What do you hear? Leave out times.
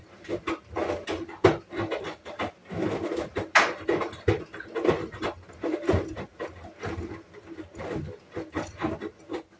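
Hoover front-loading washing machine's drum turning a wet wash load: a steady hum under irregular splashing and thuds of laundry tumbling in the drum.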